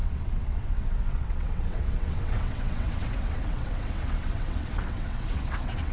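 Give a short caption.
Isuzu NPR HD gas truck engine idling steadily with a low rumble.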